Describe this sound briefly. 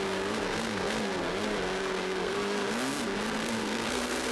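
Dirt bike engine running steadily.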